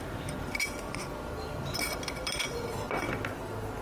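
Glass speedometer lens and thin metal retaining rings clinking lightly as they are handled and set down, a few separate taps with the sharpest about three seconds in.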